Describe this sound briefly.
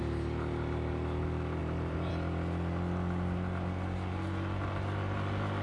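Car driving at a steady pace: a constant low engine hum with road noise.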